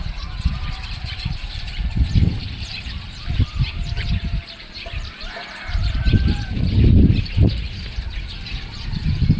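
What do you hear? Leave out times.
Chickens and other birds calling in the background, with irregular low rumbling on the microphone.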